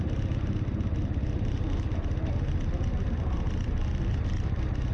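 A vehicle's engine running steadily at an even speed, a constant low rumble with no change in pitch.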